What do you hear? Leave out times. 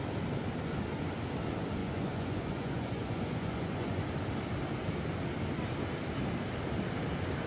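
Mountain stream water rushing over a rocky cascade into a deep pool, a steady, loud whitewater rush.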